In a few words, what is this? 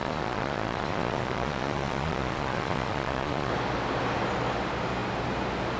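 traffic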